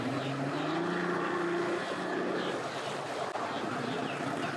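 A bass boat's 150 hp outboard motor revs up as it power-loads the boat onto its trailer, the pitch rising for about two seconds and then holding. The propeller churns the water.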